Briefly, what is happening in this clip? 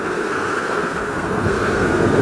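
Ocean surf washing onto a sandy, rocky shore, with wind.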